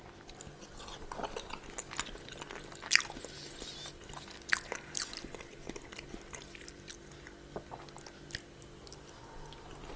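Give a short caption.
Close-miked chewing of skin-on fried potato wedges, with scattered sharp mouth clicks.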